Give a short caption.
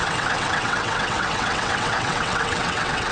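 Large military truck engine idling steadily, close by.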